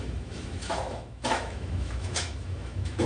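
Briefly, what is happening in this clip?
Plywood boat hull being handled: a series of short wooden scrapes and knocks as it is tipped and shifted on the floor, over a steady low hum.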